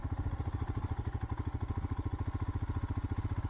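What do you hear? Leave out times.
A vehicle's engine running steadily on the move, with road noise.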